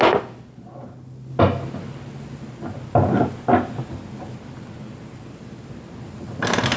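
Tarot cards handled at a table: a few sharp knocks as the deck is picked up and set down, then near the end the cards begin to be shuffled with a rising rustle.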